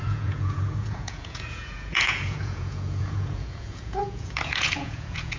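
Small plastic sand-mould toys clicking and tapping: one sharp, loud click about one and a half seconds in, then a few lighter clicks near the end, over a low steady hum.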